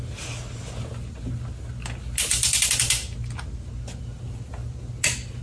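Torque wrench ratcheting: a quick run of about ten clicks as the handle swings back, then a single sharp click a couple of seconds later, the wrench releasing at its 25 ft-lb setting as a head fastener is torqued.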